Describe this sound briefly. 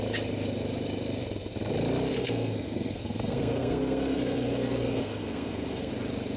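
Quad bike engine running under way on a rough track, its pitch rising and falling with the throttle.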